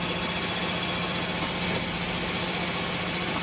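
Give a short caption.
Automatic door-painting machine's spray gun hissing steadily.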